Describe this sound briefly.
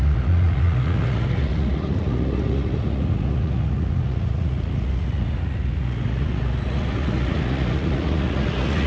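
Honda MSX 125's single-cylinder engine running under way.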